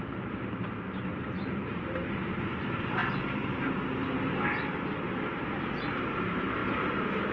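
Steady rumble of nearby street traffic, with a few faint short high chirps.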